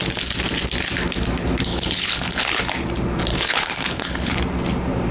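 Crimped plastic wrapper of a Topps Star Wars trading-card pack crinkling and crackling as it is torn open and the cards are pulled out. The crackling dies down about a second before the end.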